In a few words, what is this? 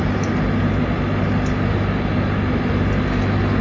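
hand tool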